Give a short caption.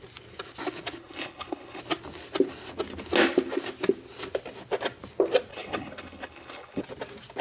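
Thin plastic of a cut-down soda bottle crinkling and clicking as it is held and shifted under an oil filter being unscrewed by hand.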